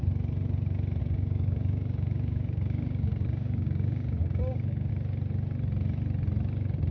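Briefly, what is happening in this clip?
Small boat's motor running steadily underway with a constant low drone.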